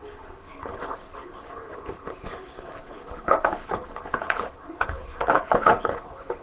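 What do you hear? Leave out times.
Cardboard trading-card boxes handled by hand: scattered knocks, taps and rustles as inner boxes are pulled out and set down on a tabletop mat.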